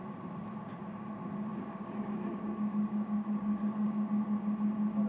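Victor DCM-4 vertical band saw running in its high speed range, its 2 hp three-phase motor and blade drive giving a steady hum. From about halfway the hum takes on an even pulsing of about three beats a second.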